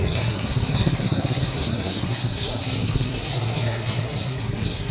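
A bird calling a rapid series of short, high, falling chirps, about three a second, over a low steady hum.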